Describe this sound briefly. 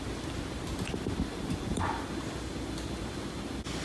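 Budgerigars giving short, falling chirps.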